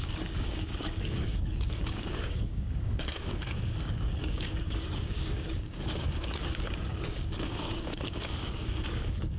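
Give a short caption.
Rocky Mountain Thunderbolt mountain bike riding fast down a dirt singletrack: a steady rush of wind on the action-camera microphone and tyres rolling over dirt and roots, with frequent knocks and rattles from the bike over bumps.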